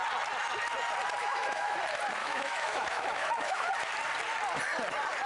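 Studio audience applauding and laughing, a steady crowd wash with several voices laughing over it.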